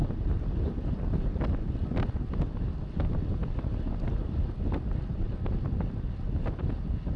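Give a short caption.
Loud, steady wind rumble buffeting the microphone of a bicycle-mounted camera at racing speed, with a scattering of small knocks and rattles.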